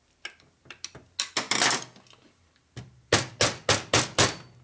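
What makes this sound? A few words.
hammer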